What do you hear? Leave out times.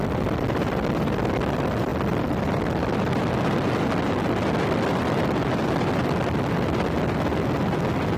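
Steady, unbroken roar of HH-60G Pave Hawk helicopter rotors and turbine engines.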